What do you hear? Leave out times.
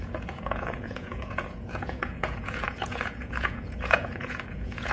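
A metal spoon stirring a milky mixture in a plastic bowl, scraping and tapping against the bowl's sides and bottom in an irregular run of small sounds.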